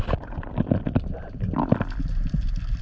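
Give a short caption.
Underwater sound through an action camera on a free dive: water rushing and gurgling past the housing, with scattered sharp clicks and knocks.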